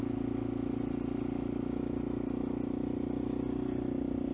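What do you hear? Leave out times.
AJP PR7's single-cylinder engine running steadily under light throttle as the motorcycle cruises along a dirt track, its pitch holding almost level.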